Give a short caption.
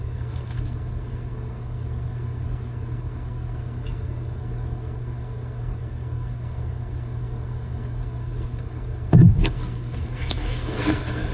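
Trading cards and their plastic sleeves being gathered up and set down on a table, with scattered short rustles and taps over a steady low hum.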